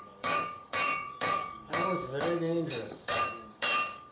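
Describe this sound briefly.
Blacksmith's hand hammer striking hot iron on an anvil.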